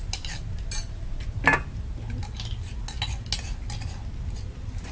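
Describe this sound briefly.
A metal utensil clinking and scraping against a cooking pot while stirring small shrimp just added to boiling water. The clinks come irregularly.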